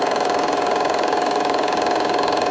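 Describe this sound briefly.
8mm film projector running: a steady mechanical whir with a constant hum that does not change.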